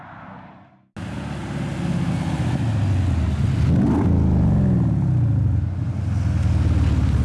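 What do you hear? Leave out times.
Mercedes-Benz SL 500 (R231) twin-turbo V8 through a mariani stage-1 sport exhaust, revved again and again while driving, the note climbing and falling.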